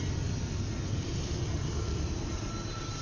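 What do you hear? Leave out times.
Diesel locomotive horns sounding as passenger trains pass, over the low rumble of locomotives and rolling cars.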